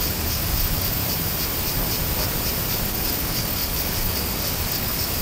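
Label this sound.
insect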